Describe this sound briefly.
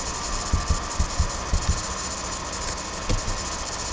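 Steady microphone hiss with a faint hum, broken by a handful of soft, low thumps.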